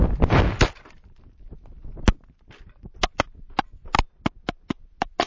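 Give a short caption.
A 3DR Solo quadcopter crashing.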